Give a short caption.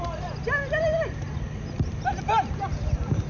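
Short shouted calls from footballers across the pitch, one after another, with a few sharp knocks of the ball being kicked.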